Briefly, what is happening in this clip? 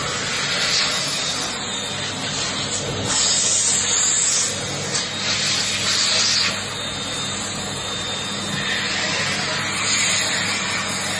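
Vacuum cleaner running steadily as its nozzle is worked over a fabric sofa and the storage space beneath the seats.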